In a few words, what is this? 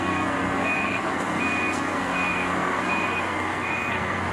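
demolition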